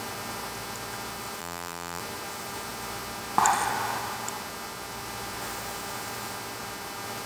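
Steady low electrical hum from workbench equipment, with one sharp click about three and a half seconds in followed by a short noise that fades within about a second.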